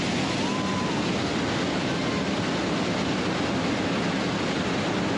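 Hot-air balloon's double propane burner firing, a loud steady rush of burning gas as the flame heats the air in the envelope.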